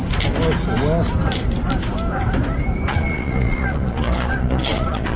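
Geese honking repeatedly with many short calls over a low steady rumble. A sharp knock comes right at the start, and a thin steady whistle sounds for about a second, two and a half seconds in.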